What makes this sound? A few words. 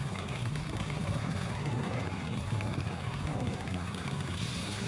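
tractor engine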